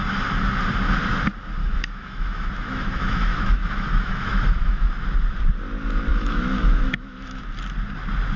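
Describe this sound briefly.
KTM 350 EXC-F's four-stroke single-cylinder engine under way at speed, its pitch rising and falling with the throttle, over heavy wind noise on the microphone and tyres on gravel.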